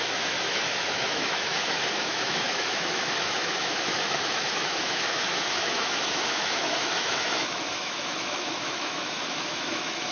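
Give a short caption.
Small waterfall pouring into a rock pool.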